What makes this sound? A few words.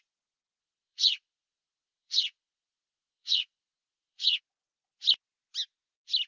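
animal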